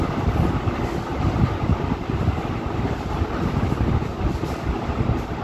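Steady low rumbling background noise with a fainter hiss above it, like a vehicle or machinery running nearby.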